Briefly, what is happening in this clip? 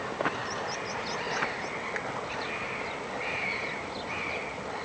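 Birds calling in short, repeated notes, with scattered brief chirps, over a steady outdoor hiss.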